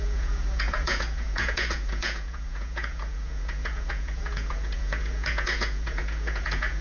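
Computer keyboard keys clicking as a short phrase is typed. The clicks come in two quick runs, one about a second in and another past the middle, over a steady low hum.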